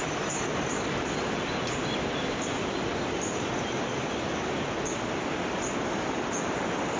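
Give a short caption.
Outdoor ambience.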